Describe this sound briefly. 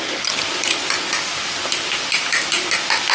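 A fork clicking against a bowl while beating eggs and sliced tomatoes together.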